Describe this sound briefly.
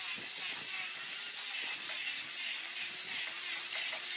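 Small angle grinder fitted with a sanding disc, running steadily while sanding a curved wooden chair part; the sound of the disc on the wood is mostly high-pitched.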